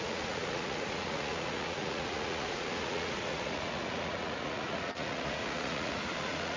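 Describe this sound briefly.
Lewis Falls pouring over its drop: a steady, unbroken rush of falling water.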